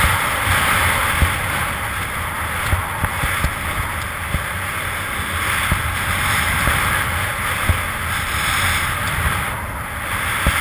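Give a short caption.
Snowboard riding through deep powder snow: a continuous rushing hiss of the board through the snow, with wind buffeting the camera microphone in a low rumble.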